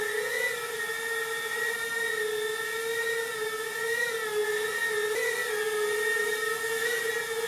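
High-pitched whine of a micro RC Starship SN8 model's small electric motors and propellers as it hovers. The pitch wavers a little with throttle, and the whine cuts off abruptly at the end as the model is brought down.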